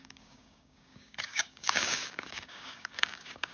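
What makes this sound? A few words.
foil wrapper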